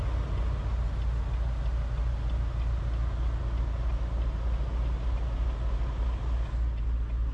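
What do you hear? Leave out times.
Semi-truck diesel engine running at low speed, heard from inside the cab as a steady low drone.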